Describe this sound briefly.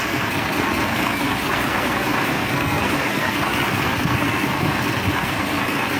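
Heavy diesel truck engine running steadily.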